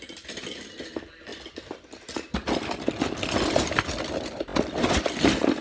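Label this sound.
Lego bricks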